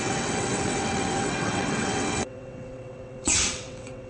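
Water-cooled 2.2 kW ATC spindle of a CNC router running as it surfaces the MDF spoilboard, a steady rushing noise. It stops suddenly partway through, and near the end a short, loud hiss of compressed air comes from the spindle's pneumatic tool-release valve.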